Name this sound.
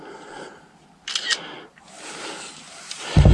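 camera shutter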